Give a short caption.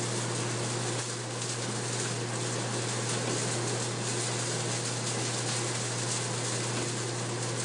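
A straw-shredding machine running steadily, its toothed rotor spinning and tearing up straw, with a constant hum under a rushing, whirring noise.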